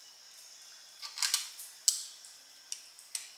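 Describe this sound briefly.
Irregular sharp metallic clicks and ticks from a hand tool on the carburetor studs as they are worked loose from the aluminum intake manifold.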